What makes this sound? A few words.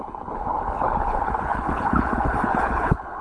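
water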